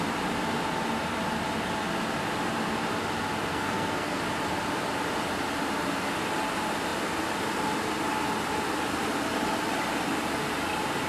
Im Untergrund des Marzilibades Bern
mit dem Techniker im Untergrund des Marzilibades, Reinigung und Umverteilung des Wassers für die Schwimmzonen
Bern, Schweiz, 10 June